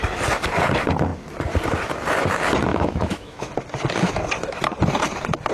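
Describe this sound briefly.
Wind buffeting the camera microphone at the open door of a jump aircraft in flight, with irregular crackles and knocks of the camera rubbing and being handled.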